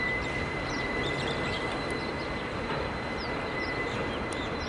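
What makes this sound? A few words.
freight train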